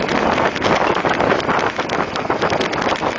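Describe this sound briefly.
Wind buffeting the microphone of a moving bicycle, with a steady crackle of small knocks and rattles from riding over the pavement.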